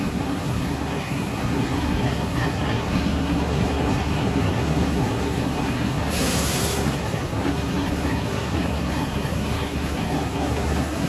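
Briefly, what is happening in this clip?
Automatic facial tissue packing machine running, a steady, even mechanical noise with a low hum.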